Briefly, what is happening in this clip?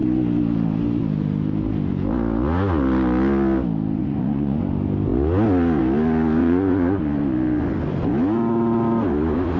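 Yamaha YZF four-stroke single-cylinder motocross bike ridden hard on a dirt track. The engine rises and falls in pitch again and again as the throttle is opened and closed.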